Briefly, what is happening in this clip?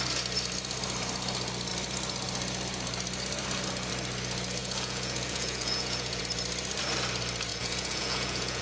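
Farm tractor engine running steadily under load while pulling a plow, heard from the driver's seat.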